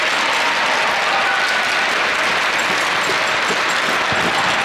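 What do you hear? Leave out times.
Steady applause from spectators clapping, a dense even crackle of many hands that holds at the same loudness throughout.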